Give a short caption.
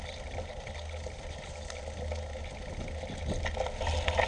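Low wind rumble on a handlebar-mounted camera's microphone as a mountain bike rolls over a rough grassy track.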